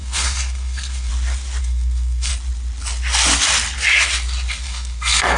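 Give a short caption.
Loose plastic disposable gloves crinkling and a stain-soaked sponge rubbing on a wooden saw handle as wood stain is wiped on. The sounds are soft, irregular rustles and scrapes with a few sharper crackles, over a low hum.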